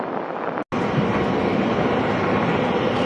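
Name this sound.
aircraft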